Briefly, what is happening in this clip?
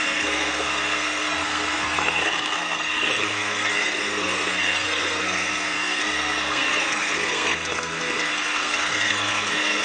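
Electric hand mixer running steadily, its beaters whipping a thick cream-based ice cream mixture in a bowl.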